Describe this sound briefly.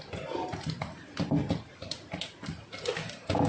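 Silicone spatula stirring mashed banana and egg in a glass bowl.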